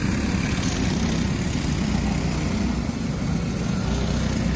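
Several go-kart engines running together in a loud, steady small-engine din.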